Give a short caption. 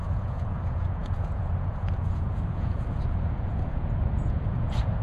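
An English Pointer and a cocker spaniel running and playing on grass: paw thuds and scuffles over a steady low rumble.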